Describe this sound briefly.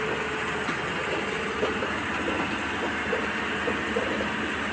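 Hyundai 215L crawler excavator's diesel engine running steadily as the machine works.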